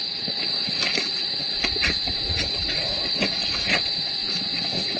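Steady high-pitched drone of insects, with scattered sharp clicks and cracks, the loudest about two seconds in.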